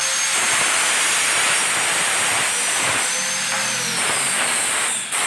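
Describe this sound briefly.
Handheld electric power tool switched on and running at full speed.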